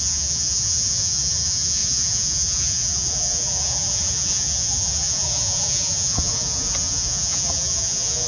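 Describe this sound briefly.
Steady, high-pitched drone of a forest insect chorus, with a low rumble underneath.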